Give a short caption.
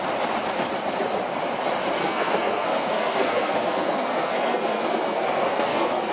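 Diesel-hauled passenger train approaching and passing close by as it crosses a girder bridge.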